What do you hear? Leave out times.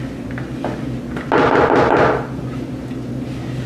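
A spoon knocking and scraping against a mixing bowl as thick cookie dough is scooped out into a larger bowl.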